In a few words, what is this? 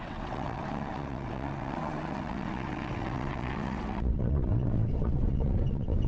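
car engine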